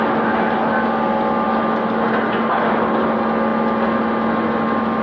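Hot-rolling steel-ball skew rolling mill line running, a steady machine hum with a low steady tone and a few fainter higher tones, with a few faint knocks.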